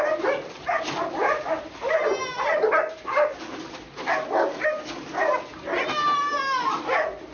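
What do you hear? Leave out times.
Several kennel dogs barking rapidly and over one another, mixed with high whining.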